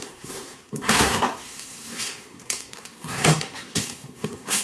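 Hand working a large cardboard box sealed with packing tape: a few rough scrapes of cardboard and tape and some dull thumps of the box as the taped seam is pushed apart.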